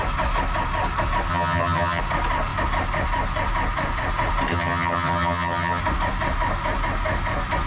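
A snow loader's engine being cranked by its starter on jumper cables, turning over in a fast, even rhythm for several seconds without catching, then stopping. The battery is dead, and the engine is cold-soaked; the owner suspects its block heater is not working.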